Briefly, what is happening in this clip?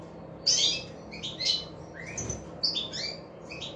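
European goldfinches twittering.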